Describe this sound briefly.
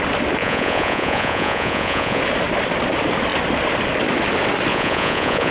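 Many runners splashing through shallow seawater about 30 cm deep: a steady wash of splashing with no single sound standing out.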